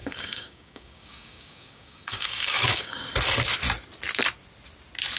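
Hands rummaging through a pile of rhinestone and beaded craft trims, making rustling, crinkling handling noises in a few short bursts, the loudest in the middle.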